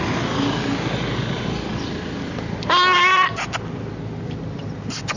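A goat bleats once, a short wavering call about two and a half seconds in, over a steady background hum of road traffic.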